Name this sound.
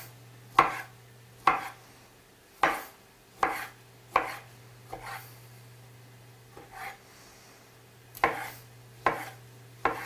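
knife chopping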